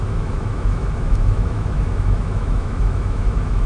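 Car cabin noise while driving: a steady low rumble of engine and road heard from inside the car.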